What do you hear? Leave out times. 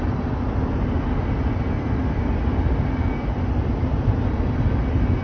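Double-stack container cars of a freight train rolling by, a steady rumble of steel wheels on rail, with faint high tones coming and going above it.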